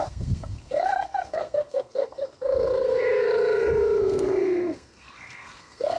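Chickens clucking: a quick run of short clucks, then one long, steady drawn-out call lasting over two seconds, and another short cluck near the end.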